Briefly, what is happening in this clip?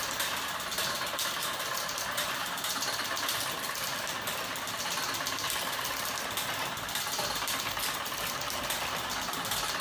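Homemade ornithopter engine, a crank-wheel mechanism driven by a battery-powered electric motor, running steadily with a fast, even mechanical clatter.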